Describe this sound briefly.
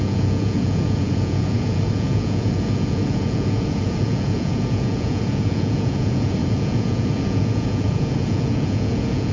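Steady drone of an ATR 72-500's Pratt & Whitney PW127 turboprop engines and six-bladed propellers, heard from inside the passenger cabin during the climb. It is an even, low hum with a faint higher tone and no changes.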